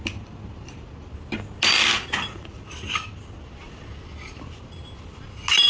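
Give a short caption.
Metal clicks and clinks of a barrel being worked loose and drawn out of a Daystate Delta Wolf air rifle.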